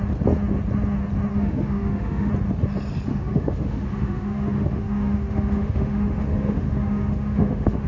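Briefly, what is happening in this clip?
Wind buffeting a phone microphone on a moving bicycle, with tyre and road rumble, a steady low hum and scattered small rattles and knocks from the bike.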